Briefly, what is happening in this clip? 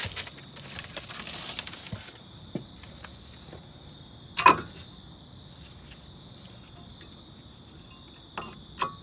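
Brake pads and their metal clips clicking and clinking against the caliper bracket as they are worked into place on a Kia Soul's front brake.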